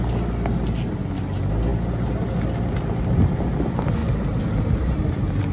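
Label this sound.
wheel loader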